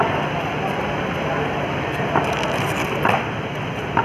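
Sharp knocks about once a second, like hammer blows on stone, the loudest about three seconds in, over steady outdoor background noise.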